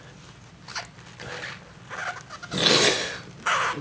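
Knife blade scraping and cutting along a linoleum seam in a few short strokes, the longest and loudest about three seconds in.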